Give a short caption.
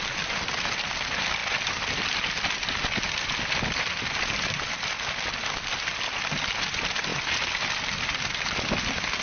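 Steady rush of water and wind at sea, with scattered knocks and slaps as tuna are swung aboard on fishing poles and land on the boat's deck.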